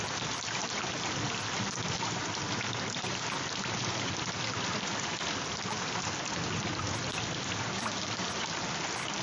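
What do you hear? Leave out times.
Steady rain: a constant hiss peppered with many small drop ticks.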